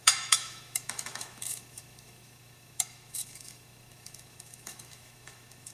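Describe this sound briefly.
A small glass beaker and a metal spatula clinking, tapping and scraping on a glass slab.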